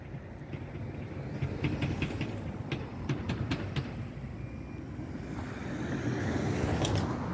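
Urban traffic noise with a steady low rumble: a quick run of metallic clanks about one and a half to three and a half seconds in, then a vehicle passing close by, swelling and fading near the end.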